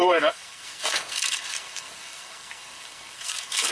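Aluminium foil crinkling as a food wrapper is handled, in a short spell about a second in and again near the end, after a brief voiced sound at the very start.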